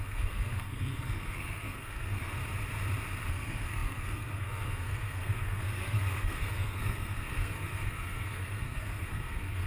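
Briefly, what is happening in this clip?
Wind buffeting a helmet-mounted camera during a fast mountain bike descent, with the rumble and hiss of tyres rolling over a dirt and gravel track and occasional sharp knocks from the bike.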